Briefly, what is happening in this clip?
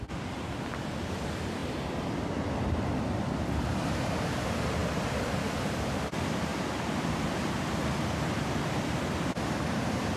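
Waterfall rushing.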